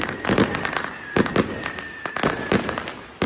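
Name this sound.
bangs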